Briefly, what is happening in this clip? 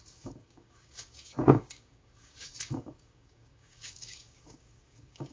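Knife slicing a ripe plantain held in the hand, the rounds dropping into a glass bowl: quiet soft cuts and light taps.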